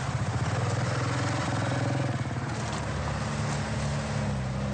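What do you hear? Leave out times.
An old cab-over truck's engine running steadily as the truck drives.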